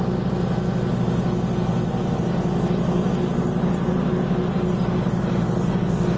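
Stand-on commercial lawn mower's engine running steadily at full throttle while cutting grass, an even drone with a constant pitch and no change in speed.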